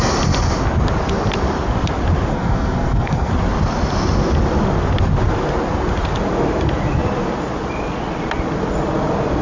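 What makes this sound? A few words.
jet airliner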